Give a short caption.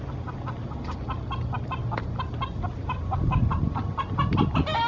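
Chicken clucking: a quick run of short clucks.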